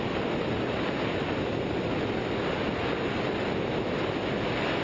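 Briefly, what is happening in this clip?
Steady rush of airflow over a wing-mounted camera's microphone, mixed with the engine and pusher propeller of an Airborne XT Tundra weight-shift ultralight trike in flight.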